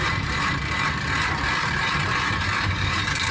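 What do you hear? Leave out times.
Car-transporter trailer winch ratcheting: a fast, even clicking as the strap draws the car up onto the trailer.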